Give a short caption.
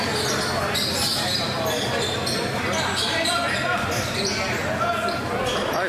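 A basketball bouncing on a hardwood gym floor with repeated sharp impacts as players dribble, amid voices and crowd chatter echoing in a large gym.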